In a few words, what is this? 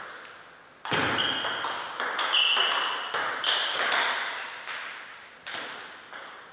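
table tennis ball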